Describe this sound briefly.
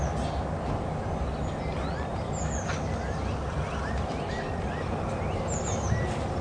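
Small birds calling.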